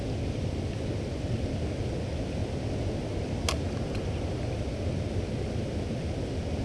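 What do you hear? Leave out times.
Steady rushing of a shallow creek's flowing water.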